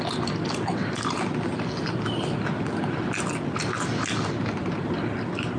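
Close-miked chewing of a mouthful of fried food: faint, scattered wet mouth clicks and small crunches.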